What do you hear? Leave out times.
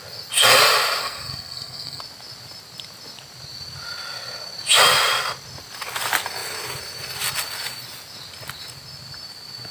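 Crickets trilling steadily at night.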